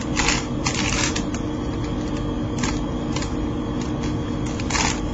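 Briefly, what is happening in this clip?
Rubik's Cube layers being turned by hand.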